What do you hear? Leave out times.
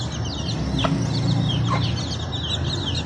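Chickens clucking now and then in short single notes, over small birds chirping steadily in the background, with a low rumble throughout.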